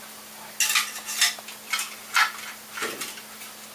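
Wires and their plugs scraping and clicking against the hollow square frame tube of a 3D printer as they are pushed down through it: a short run of sharp clicks and rattles, the loudest about two seconds in.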